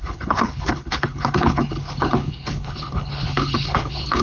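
Screwdriver tightening the screws that fix a ceiling fan blade to its blade arm: faint, irregular clicks and ticks, several a second.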